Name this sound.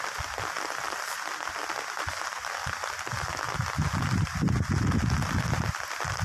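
ambient noise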